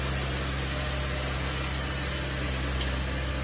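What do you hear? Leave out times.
Heavy diesel engine of a bulldozer running under load. Its pitch steps down and back up several times.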